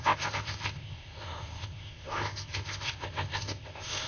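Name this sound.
paper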